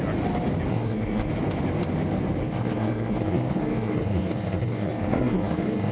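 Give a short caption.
Airliner cabin noise on final approach: a steady, loud rush of the wing-mounted jet engine and airflow, heard from a window seat over the wing.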